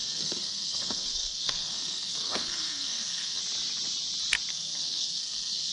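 Steady chorus of insects: an even, unbroken high buzz. A few brief sharp clicks sound over it, the loudest about four and a half seconds in.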